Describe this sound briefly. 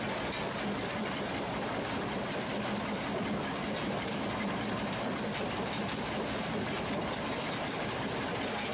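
Ore processing plant machinery running: crusher, belt conveyors and screens make a dense, steady mechanical clatter and rattle with no letup.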